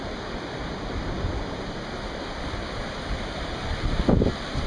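Sea surf breaking and washing up a sandy beach, with wind on the microphone and a brief louder rumble about four seconds in.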